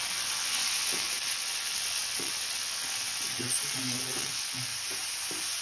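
Broccoli stir-frying in a nonstick frying pan: a steady sizzle, with a wooden spatula tossing and scraping the pieces in a few soft knocks.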